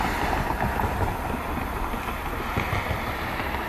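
Steady low outdoor rumble with a few faint clicks.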